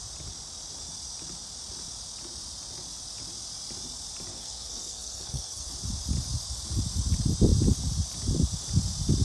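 Steady, high-pitched chirring of an insect chorus. From about five and a half seconds in, low irregular rumbling grows louder over it and is the loudest sound near the end.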